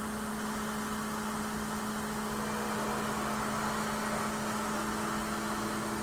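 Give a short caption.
ATOM delta 3D printer humming steadily at a low pitch.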